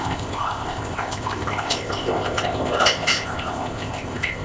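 Sugar syrup dripping from freshly soaked malpuas set to drain in a strainer, with a few faint clicks of the strainer and utensils.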